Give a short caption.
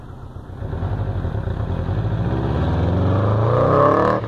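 A turbocharged 2.0 L EJ20K flat-four Subaru WRX with an HKS Hi-Power catback exhaust accelerates hard past.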